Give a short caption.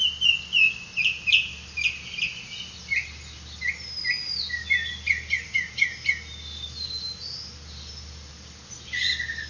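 Small songbirds chirping.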